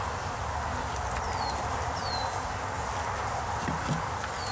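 Steady buzzing of loose honeybees around an open top bar hive during a package install. A few short, falling high chirps, two light wooden knocks about three and a half seconds in, and a sharp click just before the end.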